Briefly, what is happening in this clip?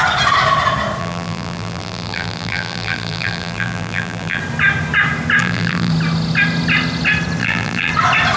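Wild turkey gobbling several times, each gobble a short call falling in pitch. Between gobbles, long runs of fast, evenly repeated high chirps.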